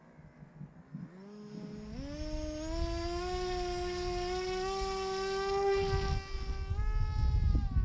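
Electric motor and propeller of a foam FPV flying wing whining as the throttle is opened in steps about one and a half seconds in, then holding a steady pitch with small throttle changes. Wind buffets the microphone in the second half.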